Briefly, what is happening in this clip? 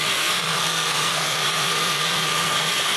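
Electric case trimmer motor and its vacuum running together on a reloading press, a loud, steady whir while brass cases are sized and trimmed.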